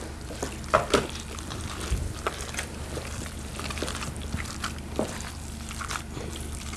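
Gloved hand kneading wet minced meat in a glass bowl: soft squishing with scattered light ticks, the loudest about a second in.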